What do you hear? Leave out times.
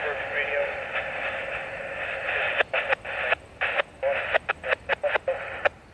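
Railroad radio traffic on a scanner.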